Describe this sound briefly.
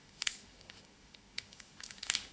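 Plastic flour packet crinkling in scattered, irregular crackles and small clicks as hands gather its top and thread a nylon cable tie around it.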